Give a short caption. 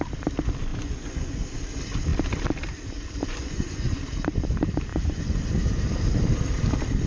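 Mountain bike riding fast down a dry, bumpy dirt trail: steady wind noise on the microphone over tyres rolling on dirt and gravel, with frequent rattles and knocks from the bike over bumps.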